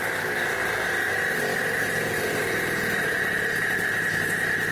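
Yamaha Aerox YQ50's 50cc two-stroke single-cylinder engine, fitted with a Dellorto PHVB 22 carburettor, a Stage6 open air filter and a Stage6 PRO Replica exhaust, running loud and steady at an even engine speed.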